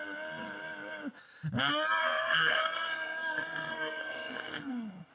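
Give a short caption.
A person's voice holding two long, drawn-out moaning wails.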